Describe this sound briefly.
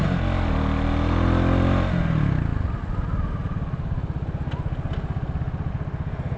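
Vitacci XMT 250 motorcycle engine under way. Its pitch climbs and falls several times as it accelerates and slows.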